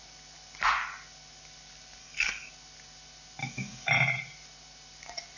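Communion flatbread being broken by hand, with pieces laid on a small metal plate: a few faint, sharp cracks and light taps, the first one, about one seconds in, the loudest.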